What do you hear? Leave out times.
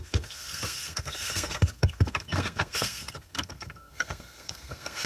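Scratchy rustling and light tapping in an egg incubator where chicks are hatching.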